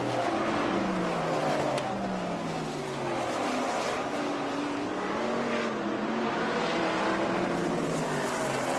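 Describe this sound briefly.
A field of winged sprint cars racing around the oval, their V8 engines running loud. The engine notes fall again and again, one car after another, as they lift off for the turns and go past.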